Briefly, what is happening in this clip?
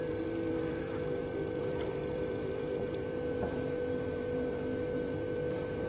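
A steady hum with a constant mid-pitched tone and a fainter higher one.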